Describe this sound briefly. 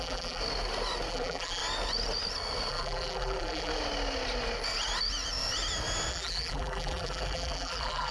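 Onboard sound of an RC buggy driving: its motor and drivetrain whine, rising and falling in pitch again and again as the throttle is worked, over the rough rumble of its tyres on brick paving.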